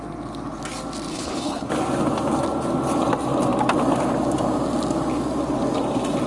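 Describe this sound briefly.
Pellet smoker at cooking temperature running with its lid open.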